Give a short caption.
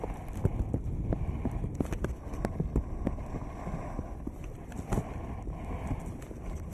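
Skis sliding and scraping over hard groomed snow at speed, with many sharp edge scrapes and wind rumbling on the microphone.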